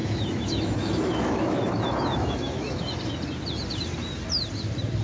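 Caged towa-towa finches (chestnut-bellied seed finches) singing, a run of quick, high twittering chirps and short slurred notes. A brief rush of noise swells and fades about one and a half seconds in.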